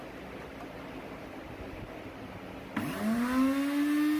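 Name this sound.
router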